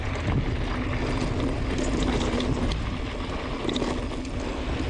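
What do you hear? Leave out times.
Mountain bike descending a dry dirt trail: continuous tyre rumble and rattling of the bike over dirt and rocks, with wind on the microphone. The rear freehub buzzes steadily as the bike coasts.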